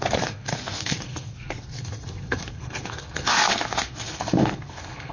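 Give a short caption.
Tape and plastic packaging being crinkled and torn off a small cardboard box by hand.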